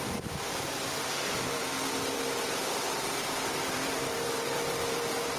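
Machinery in a rail car maintenance shop running as a steady noisy drone, with a low hum joining about one and a half seconds in.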